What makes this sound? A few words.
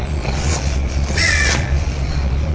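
puppy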